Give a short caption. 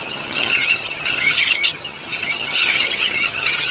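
Terns calling in a breeding colony: many overlapping high, chirping calls with no pause between them.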